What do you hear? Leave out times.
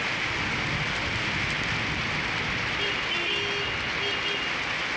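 Heavy rain pouring steadily onto a road and roofs, a dense unbroken hiss.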